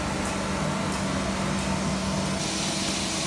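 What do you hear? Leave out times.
Steady rush of air with a machine hum underneath, from a cold-air skin chiller blowing through its hose nozzle and the tattoo-removal laser unit running. A few isolated sharp clicks.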